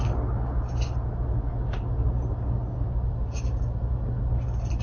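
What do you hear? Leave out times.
Steady low outdoor rumble with a few faint, irregular clicks scattered through it.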